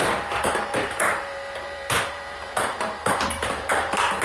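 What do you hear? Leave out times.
Table tennis ball clicking sharply off the bat and table in quick succession as backhand loops are played against underspin balls.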